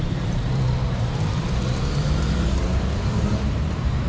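City road traffic: motor vehicle engines running with a low hum, one pulling away with its pitch rising and falling through the middle.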